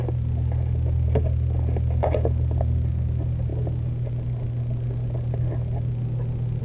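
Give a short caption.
Foil trading-card booster pack being torn open and its cards handled. Scattered crinkles and taps, with a few sharp clicks, sound over a steady low hum.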